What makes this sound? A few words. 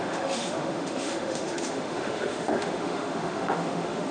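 vegetable peeler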